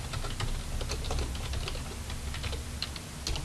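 Typing on a computer keyboard: a faint, irregular run of quick key clicks.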